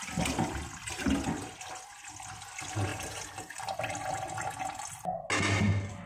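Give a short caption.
Water from a hose pouring into a stainless steel pot of raw pork ribs in a sink, rinsing the meat.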